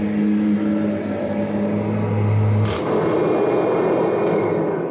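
1991 Kirby Generation 3 upright vacuum cleaner running on carpet with a steady low hum. A sharp click comes about two and a half seconds in, the hum drops out and a rougher rushing sound carries on, beginning to die away at the very end.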